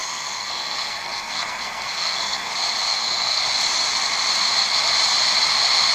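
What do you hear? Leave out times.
Bicycle riding off-road.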